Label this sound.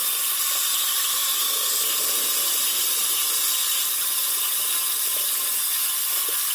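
water tap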